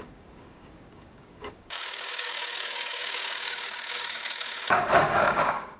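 Hand saw cutting a maple board clamped in a vise: a steady rasping starts suddenly about one and a half seconds in, turns rougher and fuller about four and a half seconds in, and stops about a second later.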